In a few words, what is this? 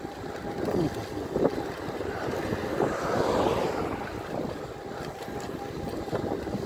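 wind noise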